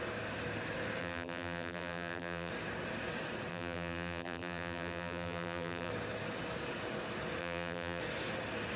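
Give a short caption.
Steady jet-turbine drone and spray hiss as a boom de-icing truck sprays steaming fluid over an airliner.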